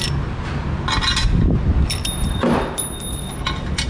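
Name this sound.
screws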